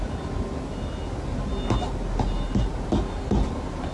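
A quiet room, then five light knocks or taps in quick succession in the second half, each louder than the one before.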